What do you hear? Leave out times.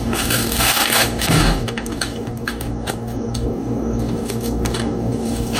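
Paper wrapper being peeled off a tube of refrigerated biscuit dough: quiet rustling and tearing with scattered small clicks.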